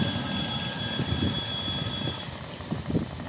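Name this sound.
train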